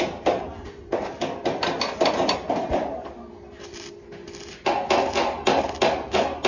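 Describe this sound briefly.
Thin steel door-frame sections clinking and tapping as pieces are fitted together, mixed with the crackle of a stick welder tacking the joints. Quick irregular clicks and knocks run throughout.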